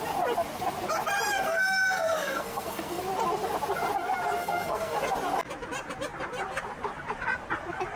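Chickens clucking, with a rooster crowing about a second in; later come quieter, shorter calls.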